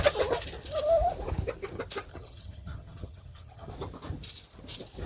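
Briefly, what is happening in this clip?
Chickens pecking at a pile of greens and grain, beaks tapping the food and ground.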